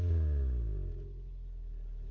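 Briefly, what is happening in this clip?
Car exhaust at the tailpipe as the engine is revved again and again, the pitch rising and falling with each blip. First the stock muffler alone.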